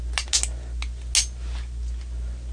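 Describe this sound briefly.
Two Springfield Armory 1911 pistols being handled, giving a string of sharp metallic clicks and clacks, about a dozen in uneven groups.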